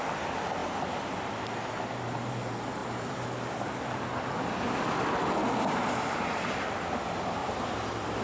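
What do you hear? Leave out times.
Road traffic: cars and SUVs driving past with tyre noise and engine hum.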